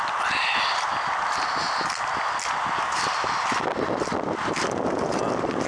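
Footsteps crunching on a gravel path over a steady rushing hiss, the steps becoming louder and denser from about three and a half seconds in, starting with a sharp click.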